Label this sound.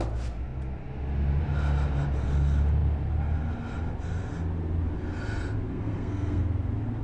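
thuds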